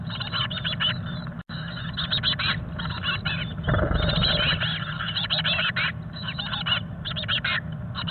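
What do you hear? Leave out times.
Chickadee nestlings calling inside a wooden nest box: many short, high chattering calls in bursts.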